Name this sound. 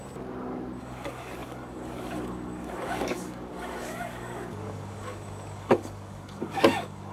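RC car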